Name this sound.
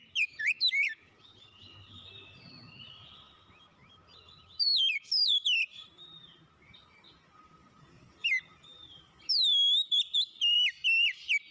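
magpie-robin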